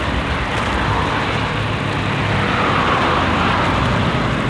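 Road traffic noise, with a motor vehicle passing that swells loudest about three seconds in.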